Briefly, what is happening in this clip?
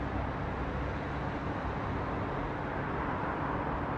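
Building rooftop city ambience: a steady low hum under a constant wash of distant traffic noise.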